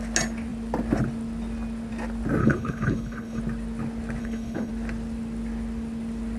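Scattered metal clanks and knocks as a steel pry bar and a heavy dual truck wheel are worked by hand, the loudest at the start and about two and a half seconds in, over a steady hum.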